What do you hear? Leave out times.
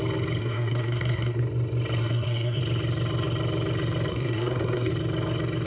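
Hegner Multicut 2S scroll saw running steadily, its reciprocating blade cutting through a thick block of wood along a traced circle; a loud, even motor hum throughout.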